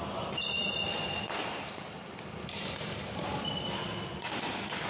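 Badminton rally: sharp racket strikes on the shuttlecock, three of them about a second and a half apart, with short high squeaks of shoes on the hall floor, all echoing in a large sports hall.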